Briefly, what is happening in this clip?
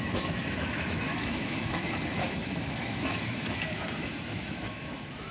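Manx Electric Railway tram, motor car No. 5 with its open trailer, rolling past on the rails. Its wheels rumble and clack over the track, easing off slightly as it moves away.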